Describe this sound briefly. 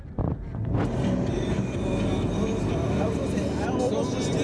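Steady road and engine noise inside a car moving at highway speed, heaviest in the low rumble.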